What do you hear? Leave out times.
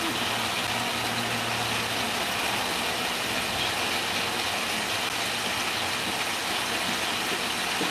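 Food frying in a pan over a gas flame: a steady sizzling hiss with a few faint crackles.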